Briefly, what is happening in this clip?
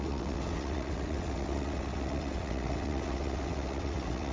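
A motor running steadily at idle, a low hum that stays even throughout.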